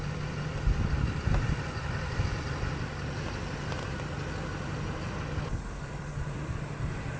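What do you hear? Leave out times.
An engine running steadily at an even low pitch.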